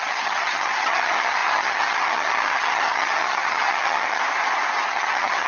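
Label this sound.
applause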